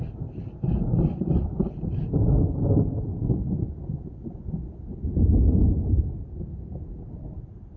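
Thunder rolling: a low rumble that swells about half a second in, peaks twice, the loudest near the middle, and fades toward the end.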